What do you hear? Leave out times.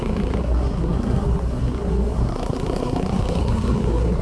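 Small motorcycle's engine running at low speed while riding over a rough, rutted dirt and rock track, with a steady low rumble.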